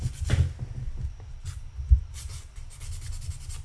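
Sandpaper rubbing in short, scratchy strokes on a plastic model tank track link, smoothing down filler over ejection pin marks. There is a sharp low knock about two seconds in.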